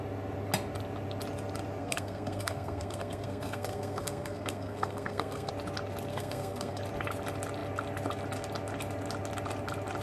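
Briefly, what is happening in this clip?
Sauce simmering in a stainless-steel saucepan on a hob: a stream of small, irregular pops and ticks from bursting bubbles over a steady low hum.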